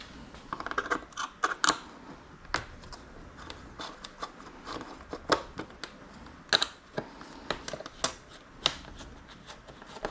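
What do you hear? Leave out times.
Irregular clicks, taps and scrapes of hand work on a foam RC jet model as its wings are taken off and their screws removed, over a faint low hum.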